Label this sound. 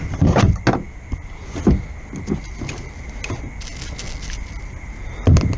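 kayak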